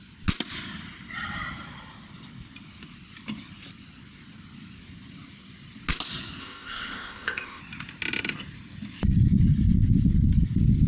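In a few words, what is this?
air rifle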